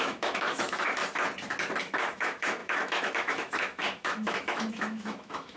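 A small group of people clapping, the applause thinning out and dying away near the end.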